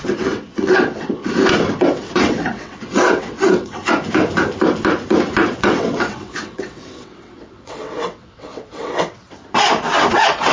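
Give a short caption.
Hand saws cutting pallet wood.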